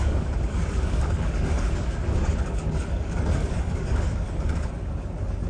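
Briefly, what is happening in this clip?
Cabin noise inside a double-decker bus, heard from the upper deck: a steady low rumble from the engine and running gear.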